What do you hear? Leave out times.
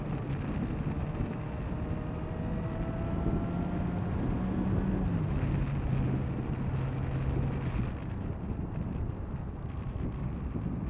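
Engine of a moving vehicle running under way, heard with steady road and wind noise on a vehicle-mounted action camera's microphone.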